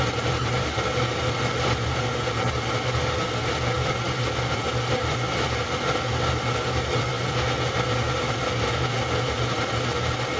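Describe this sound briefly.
Super 8 film projector running: a steady mechanical whirr and hum at one even level, unchanged as the pictures change.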